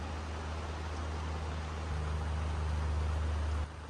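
Heavy rain pouring, a dense even hiss with a steady low rumble under it; shortly before the end the rumble drops away and the rain sounds a little quieter.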